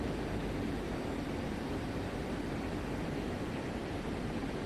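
RER A double-deck electric train pulling away into the tunnel, a steady rumble of wheels and traction motors echoing in the underground station.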